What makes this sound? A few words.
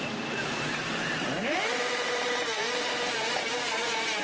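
motorcycle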